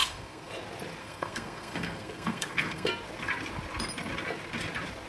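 Scattered light clicks and taps as garlic cloves, green chillies and coriander are dropped and handled in a stainless-steel grinder jar, the sharpest click about a quarter second in.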